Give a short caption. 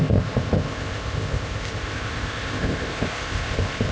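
Wind buffeting an outdoor phone microphone: a steady low rumble with several louder gusts.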